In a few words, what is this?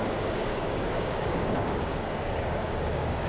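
tractor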